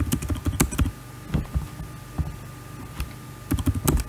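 Typing on a computer keyboard: irregular runs of key clicks, quickest in the first second and then in short scattered bursts, over a low steady hum.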